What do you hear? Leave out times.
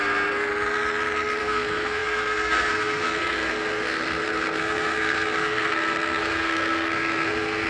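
Steam whistle of the ocean liner RMS Oceanic sounding one long blast.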